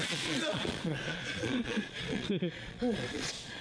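Men talking and laughing, the words indistinct.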